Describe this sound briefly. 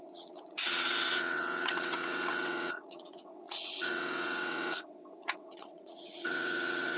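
Airbrush compressor humming steadily under the hiss of air and paint spraying from a gravity-feed airbrush.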